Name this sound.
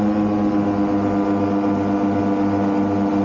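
paramotor engine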